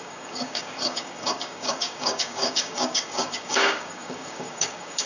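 Large steel tailor's shears cutting through cloth on a cutting table: a run of short crisp snips, then a sharp louder click a little under three and a half seconds in, and two lighter clicks near the end.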